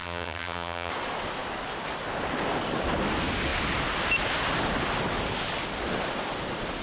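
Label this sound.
ocean waves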